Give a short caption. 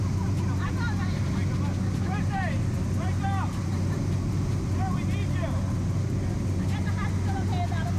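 Steady engine and propeller drone heard inside the cabin of a small jump plane climbing toward jump altitude.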